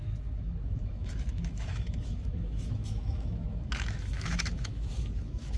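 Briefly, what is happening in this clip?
Dry leaves crackling and crinkling in a few short clusters.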